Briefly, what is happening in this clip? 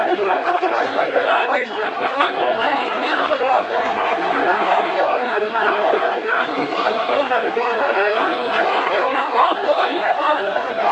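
A large crowd of men's voices talking and calling out over one another in a dense, unbroken babble, steady in loudness throughout.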